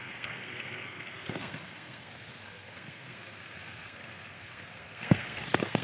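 Green chillies being slit on a boti blade: quiet cutting over a steady hiss, then a few sharp knocks near the end as the hand goes to a steel bowl with a ladle.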